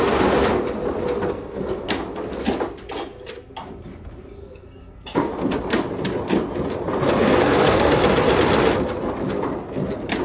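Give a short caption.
Multi-head computerized embroidery machine running, its needles stitching in a rapid clatter of clicks.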